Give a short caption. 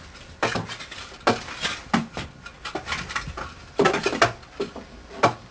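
Loose wooden floorboards being pried up and shifted by hand: irregular knocks, scrapes and clatters of plank against plank.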